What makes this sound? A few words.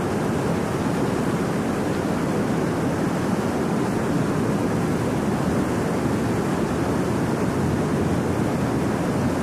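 river rapids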